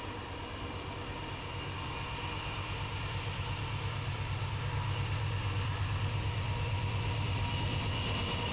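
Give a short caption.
Freight train led by National Rail NR class diesel locomotives, with Westrail Q and L class units behind, approaching and growing steadily louder. The engines give a steady low drone that builds as the train draws near.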